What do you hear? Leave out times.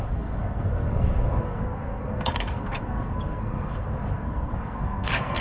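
Small metal camp cook pot and gear being handled.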